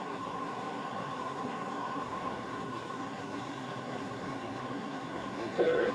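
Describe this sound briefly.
Steady background noise inside an airliner cockpit on approach: an even hiss with a faint steady whine.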